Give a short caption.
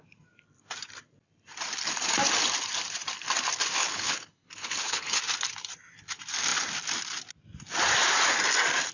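Aluminium foil crinkling and rustling in repeated bursts as it is handled and spread out.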